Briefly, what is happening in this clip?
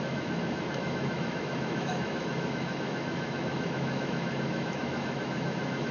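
A steady low background hum with faint high tones in it, and a few faint clicks scattered through.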